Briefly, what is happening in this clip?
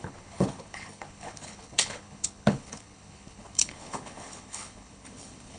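Paper and a plastic set square being handled and laid on a tabletop: a scattered series of short, light clicks and taps with faint rustling.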